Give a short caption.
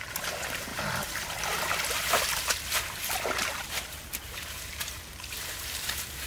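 Hands sloshing and splashing in shallow muddy water, with trickling water and irregular wet slaps and rustles as clumps of water plants are pulled up.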